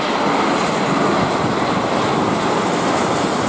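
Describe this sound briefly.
Jet engines of a Singapore Airlines Boeing 787-10 on final approach, building to a loud, steady rush as it passes low and flares to land.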